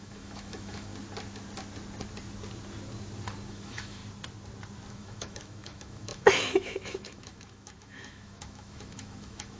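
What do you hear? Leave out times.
A cat's paws tapping and scraping against mirror glass as it swats at its own reflection: irregular light taps.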